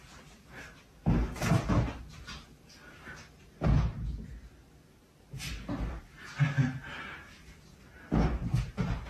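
A kitten landing on an upholstered sofa, giving several dull, soft thumps a few seconds apart, the loudest about three and a half seconds in.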